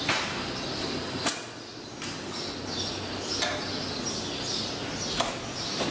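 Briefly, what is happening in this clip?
Work at a hydraulic cattle hoof-trimming chute.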